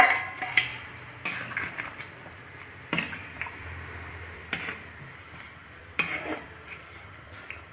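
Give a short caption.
Metal spatula stirring thick chicken stew in a metal pot, scraping and knocking against the pot's side.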